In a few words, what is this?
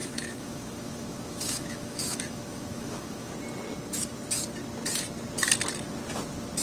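spray paint can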